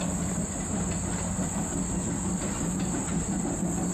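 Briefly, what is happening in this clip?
Steam excursion train rolling away on the rails.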